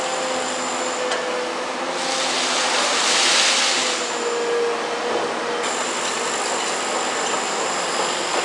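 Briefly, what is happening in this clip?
Komatsu PC210LC hydraulic excavator's diesel engine and hydraulics running under load, a steady whine that wavers in pitch.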